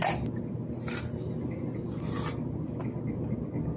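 Close-up crunch of teeth biting and tearing into a firm, unripe green mango: one sharp crunch near the start, then two softer crunches about one and two seconds later.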